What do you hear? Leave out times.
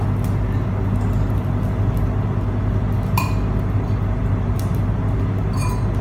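Metal serving fork clinking against a frying pan and a ceramic bowl while noodles are dished out: half a dozen scattered clinks.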